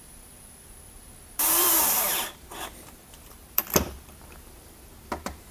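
A short loud burst of hissing noise, just under a second long, about one and a half seconds in, with a sweeping whoosh to it. A few sharp light clicks follow, as a small brass tag is handled and set into a holding jig on a machine bed.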